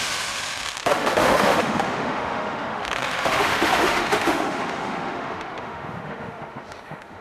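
Aerial fireworks bursting: a sudden loud bang about a second in, another swell of bursts around four to five seconds, then the sound dies away.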